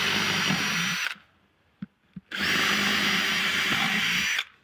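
Electric drill boring holes through a thick wooden board: two runs of about two seconds each, the motor's whine rising as it spins up and holding steady, with a short pause between.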